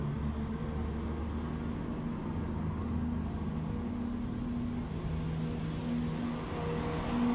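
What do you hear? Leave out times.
Class 170 Turbostar diesel multiple unit on the move, its underfloor diesel engines droning steadily.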